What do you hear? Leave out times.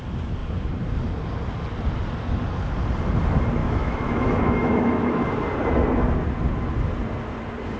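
Airbus A320neo's Pratt & Whitney PW1100G geared turbofans at climb power as the airliner passes overhead just after takeoff and climbs away: loud, steady jet noise with a low drone and a thin whine.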